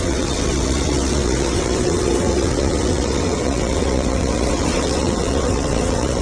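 Hitachi Seiki HG400III horizontal machining center running a test program, its axes traversing and B-axis table rotating: a steady mechanical hum and hiss with a few faint steady tones, without breaks.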